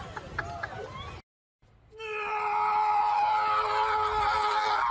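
A dog giving one long, steady howl at an even pitch, lasting about three seconds and starting about two seconds in.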